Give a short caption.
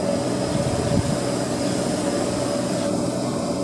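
DIY quadcopter's motors and propellers buzzing steadily as it flies back on GPS return-to-launch and hovers in position hold overhead.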